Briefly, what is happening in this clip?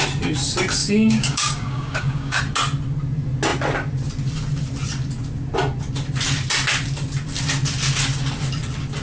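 Trading cards and hard plastic card holders being handled on a table: scattered light clicks and taps with brief rustling, over a steady low hum.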